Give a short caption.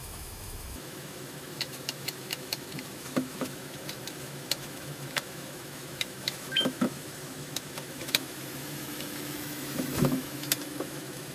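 Scattered small, sharp clicks and ticks of a precision screwdriver working the screws in a MacBook Pro's aluminium bottom case, with metal tapping on metal at irregular moments.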